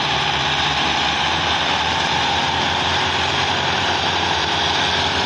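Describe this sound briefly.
Diesel engines of two Belarus tractors running steadily under heavy load as they pull and push an overloaded sugarcane trolley.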